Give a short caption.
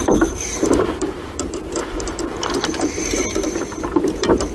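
Spinning reel being cranked against a hooked fish on a bent rod, with scattered sharp knocks and clicks.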